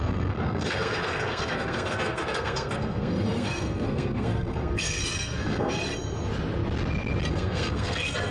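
Double-stack container train's well cars rolling past close by: a steady rumble of steel wheels on rail with scattered knocks and clanks. High-pitched wheel squeal sets in about halfway through and again near the end.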